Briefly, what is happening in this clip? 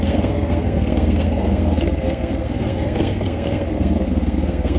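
A vehicle engine running while driving, its pitch wandering up and down over a heavy low rumble of wind and road noise, with a crunching texture from the surface underneath.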